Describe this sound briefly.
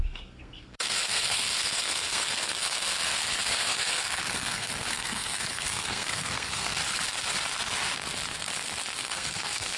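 Chives and chili oil sizzling and crackling on a hot stone slab over a wood fire.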